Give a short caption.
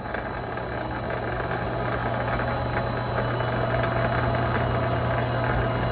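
Vevor MX 400 mini lathe spinning up, with its motor and headstock giving a steady hum and whine as the three-jaw chuck turns.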